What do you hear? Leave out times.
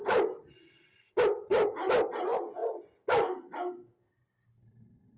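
Dog barking repeatedly, in quick runs of sharp barks broken by a few brief pauses.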